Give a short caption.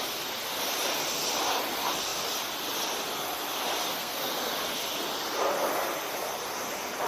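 Self-service car-wash high-pressure spray wand hissing steadily as the jet hits the car's rear window and body, swelling a little now and then as it moves across surfaces. This is the final shine rinse program.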